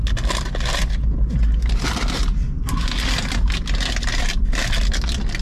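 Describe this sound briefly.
Close-up chewing of crispy fast food dipped in honey mustard.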